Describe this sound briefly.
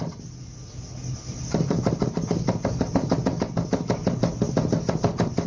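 A fan brush loaded with dark green oil paint tapped rapidly against a small stretched canvas, stippling in foliage.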